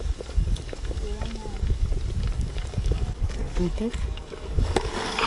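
Wind rumbling on the microphone, with faint distant voices now and then.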